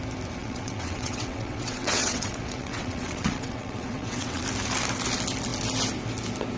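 Plastic mailer bag and bubble wrap rustling and crinkling as a parcel is handled and unwrapped, in irregular bursts, the loudest about one and a half seconds in.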